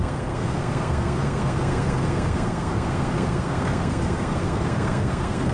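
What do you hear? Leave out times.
Inside a 2010 NABI 40-SFW transit bus moving at highway speed: the steady drone of its Cummins ISL9 diesel engine and drivetrain mixed with road and tyre noise.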